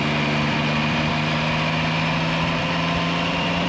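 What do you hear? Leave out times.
Yamaha Tracer 9 GT's 890 cc inline three-cylinder engine running on the road, under steady wind and road noise.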